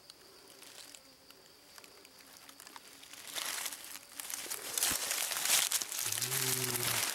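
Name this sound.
leaf rustling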